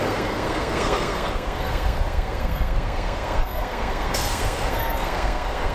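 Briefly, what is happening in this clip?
Heavy diesel engine of a Caterpillar D7 crawler dozer running steadily with a deep rumble, with a few metallic knocks and clanks.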